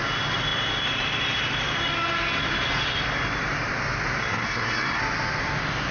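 Steady background noise with a low hum, and faint high tones drifting in and out.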